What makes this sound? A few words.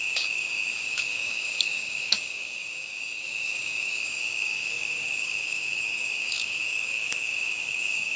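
insects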